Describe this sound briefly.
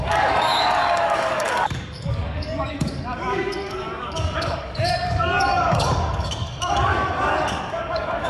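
Indoor volleyball play: players' voices calling and shouting on court, with repeated thumps of the ball being hit and landing on the hardwood floor.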